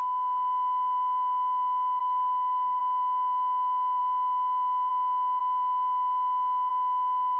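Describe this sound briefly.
Steady test tone at about a thousand hertz, the line-up tone used between spots on a videotape of TV commercials.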